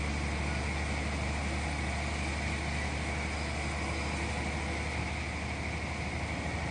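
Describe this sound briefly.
Large log band saw mill running and sawing a log, with a steady high whine over a low motor hum.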